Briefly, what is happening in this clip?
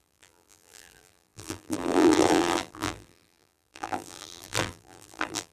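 Hands working inside a desktop PC case: clicks, knocks and rustling as power-supply cable connectors are pulled and the cable bundle is handled, with a longer, louder clatter and scrape late on as the motherboard is taken out.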